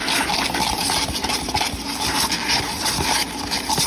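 A stir stick scraping and tapping in a plastic cup of Resincrete that has been thinned with too much water: faint, quick, irregular small clicks and scrapes.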